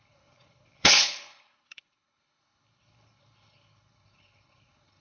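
A single .22 Short round fired from a Ruger Wrangler single-action .22 revolver about a second in: one sharp crack with a short fading tail, followed about a second later by a small click of the hammer being cocked. At the very end a sharp click as the hammer falls on a round that fails to fire, a light hammer strike.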